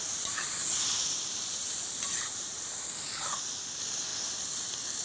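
Squid, fish and vegetables in tomato frying hard in a cast-iron kazan: a steady high sizzling hiss, with a few faint scrapes of the ladle stirring the pot.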